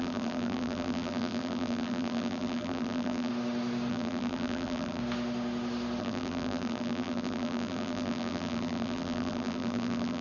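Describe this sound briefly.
Steady machine hum: one strong low tone with a few fainter higher tones, unchanging throughout.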